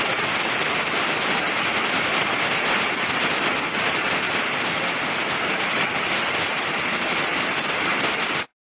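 Large waterfall, a heavy curtain of water plunging: a loud, steady rushing hiss that cuts off abruptly about eight and a half seconds in.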